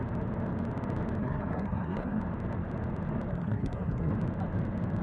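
Car cabin road and engine noise picked up by a dashcam, played back sped up into a dense, steady rumble and hiss with many faint clicks.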